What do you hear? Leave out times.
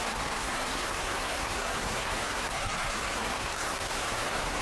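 Steady rain pattering on the canopy fabric overhead.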